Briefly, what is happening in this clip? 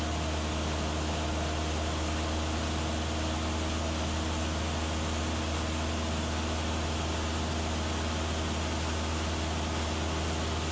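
Single-engine light propeller plane's engine and propeller droning steadily in flight: a deep, even hum with a few steady higher tones over it.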